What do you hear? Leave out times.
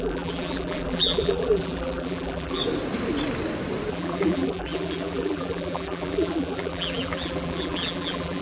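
Feral pigeons cooing steadily in a low, wavering chorus, with scattered runs of short, high chirps from small birds and a few sharp claps.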